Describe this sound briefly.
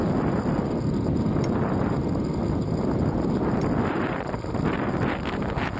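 Wind buffeting a handlebar-mounted camera's microphone on a moving bicycle.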